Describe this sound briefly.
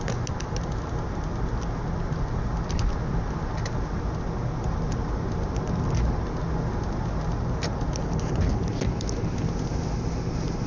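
Steady road and wind noise inside the cabin of a 2003 Lexus cruising on the highway at about 80 mph.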